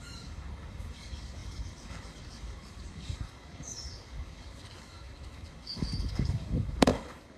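Wind rumbling on the microphone with a few faint bird chirps; about six and a half seconds in, one sharp smack of a baseball popping into a leather glove.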